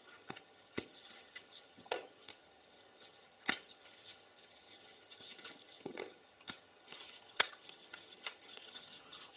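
Hard-foam jigsaw pieces being pushed and popped out of their foam card by hand: irregular small clicks, snaps and scrapes, one every second or so.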